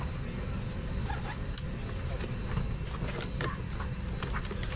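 Steady low rumble of a vehicle in motion, heard from inside, with scattered clicks and rattles and faint voices.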